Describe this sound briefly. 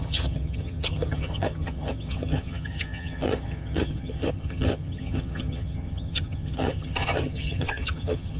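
Close-up eating sounds.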